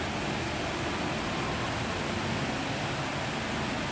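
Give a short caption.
Ornamental fountain running: water jets falling into the pool with a steady splashing rush.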